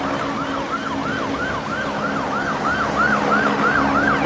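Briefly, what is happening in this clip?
A siren in fast yelp mode.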